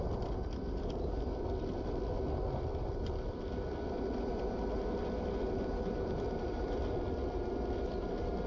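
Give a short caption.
Steady wind rumble on the microphone of a camera moving along a bike lane, with a constant whine of several steady tones underneath.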